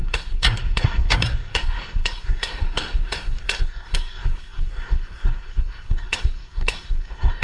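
Paintball marker firing repeatedly, each shot a sharp pop with a low thump, about two shots a second.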